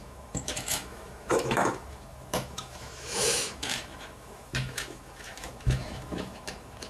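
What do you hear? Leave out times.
K'nex plastic rods and connectors clicking as they are snapped together and set down on a wooden tabletop.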